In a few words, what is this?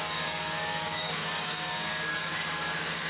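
hum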